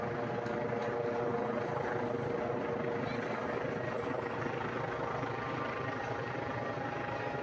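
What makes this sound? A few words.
helicopter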